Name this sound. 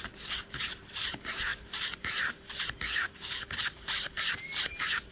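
file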